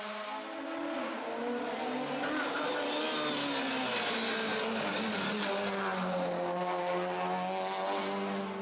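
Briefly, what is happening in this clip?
Race car engine driven hard up a hill-climb course, revving high and climbing through the gears: the pitch rises and drops back again and again with each shift.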